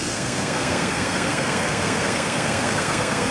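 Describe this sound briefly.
Waterfall of a mountain river pouring over stepped rock ledges.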